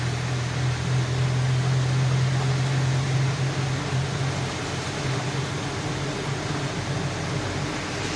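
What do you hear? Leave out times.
Truck's diesel engine running steadily on the move, a low engine drone over tyre and road noise heard inside the cab.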